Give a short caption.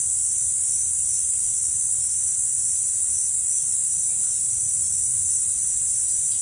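Steady high-pitched hiss with no other clear sound.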